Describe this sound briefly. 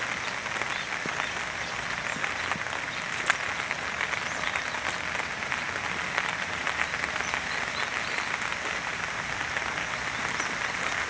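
Steady rain pattering, a dense even crackle.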